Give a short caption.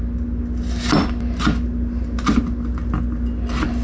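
Kitchen knife chopping vegetables on a plastic cutting board.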